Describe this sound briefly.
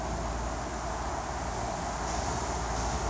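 Steady outdoor background noise picked up by a phone's microphone.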